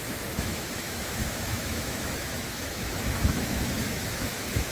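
Steady outdoor hiss with a few low rumbling thumps of wind buffeting the microphone; it fades out right at the end.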